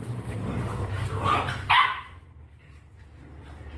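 Dalmatian puppy barking: two short barks about one and a half seconds in, the second one louder.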